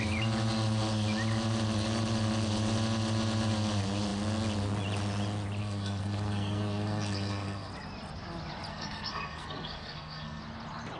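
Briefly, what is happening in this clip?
Paper wasps buzzing in flight around their nest, a steady droning hum that wavers slightly in pitch.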